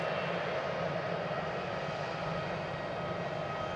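Jet engines of a Japan Airlines Boeing 777-200ER running low as the airliner taxis after landing: a steady rumble and hiss with a thin, steady whine that grows a little stronger near the end.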